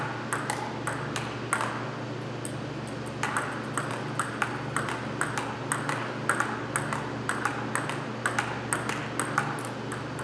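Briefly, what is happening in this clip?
Table tennis ball clicking against paddles and table in quick, continuous succession.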